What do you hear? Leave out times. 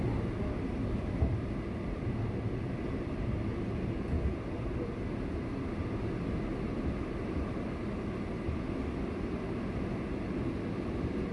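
Seoul Subway Line 8 train running between stations.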